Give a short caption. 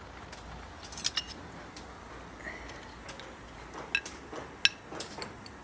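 Metal teaspoons clinking against glass tea cups and saucers as jam is spooned out and tea is stirred: a scattered series of sharp clinks.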